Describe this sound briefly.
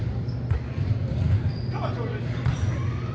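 Balls thudding on a hardwood gym floor and being struck by hands, about seven sharp knocks at irregular spacing, each echoing in a large hall, over a steady low hum.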